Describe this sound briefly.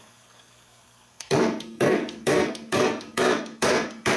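Upholsterer's tack hammer driving a tack into the chair's wooden seat rail to anchor the spring-tying cord.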